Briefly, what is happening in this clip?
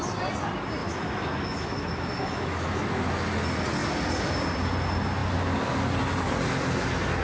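City street traffic: steady road noise of passing cars and buses.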